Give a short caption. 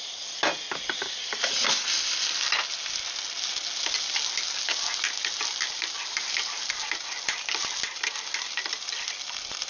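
A metal spoon stirring coffee in a ceramic mug, clinking sharply and repeatedly against the sides, over a steady faint hiss. There is a single knock earlier on.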